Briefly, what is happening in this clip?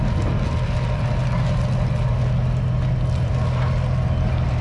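Kubota M7-153's 6.1-litre four-cylinder diesel engine running steadily at a constant speed.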